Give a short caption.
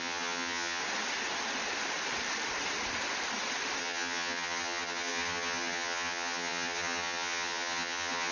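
Rocky mountain stream rushing and splashing over boulders in small cascades, a steady rush of water.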